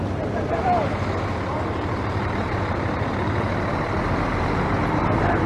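A heavy truck's engine running steadily, with a deep rumble building from about three and a half seconds in; men's voices talk briefly at the start and near the end.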